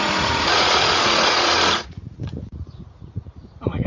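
Makita 40V cordless reciprocating saw cutting down through a timber beam with the blade held upright like a jigsaw. The motor whines under the rattle of the blade, turning harsher a little under a second in, and cuts off suddenly about two seconds in. A few light knocks follow.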